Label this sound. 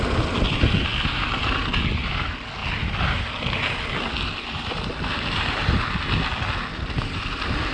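wind noise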